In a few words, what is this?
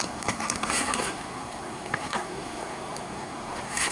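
action figure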